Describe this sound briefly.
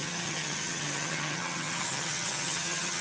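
Supercharged engines of a multi-engine modified pulling tractor, running flat out at steady high revs during a pull: a loud, continuous drone that barely changes in pitch.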